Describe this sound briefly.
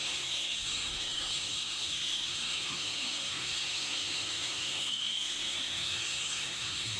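Corded angle grinder with a wire wheel running against the sheet-metal seam of a car's inner fender and frame rail, stripping factory seam filler back to bare metal around a crack.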